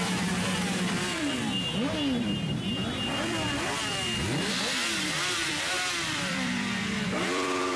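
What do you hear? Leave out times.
Many sport motorcycles revving their engines again and again, their pitch sweeping up and down in overlapping waves.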